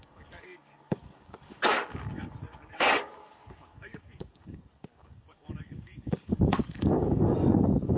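Footballs being struck hard in a shooting drill: two loud kicks about two and three seconds in, and another sharp strike near the end, followed by a steady noisy stretch.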